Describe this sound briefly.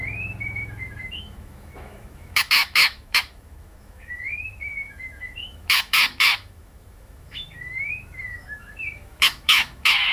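White-rumped shama calling.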